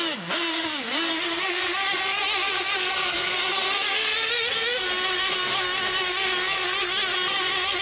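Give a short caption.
Traxxas T-Maxx nitro RC truck's small two-stroke glow engine, heard from a camera riding on the truck. It revs up and down again and again, with stretches held at high revs while the truck drives.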